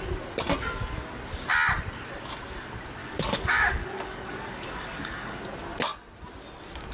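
A crow caws twice, and a curved blade chops through a bottle gourd onto a steel plate in three sharp knocks, the last, about six seconds in, the loudest.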